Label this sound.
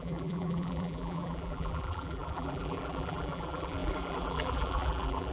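car engine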